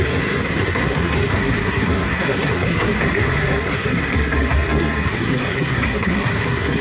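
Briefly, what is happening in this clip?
A long coal train of hopper wagons rolling past close by.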